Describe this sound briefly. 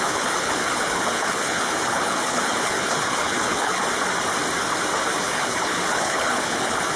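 Steady rain falling, a dense patter of drops.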